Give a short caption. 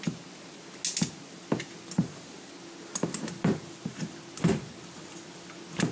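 Small scattered clicks and knocks of a screwdriver and metal carburetor parts being handled, as a stuck boot clamp screw on a 1979 Honda CB650 carburetor is worked loose.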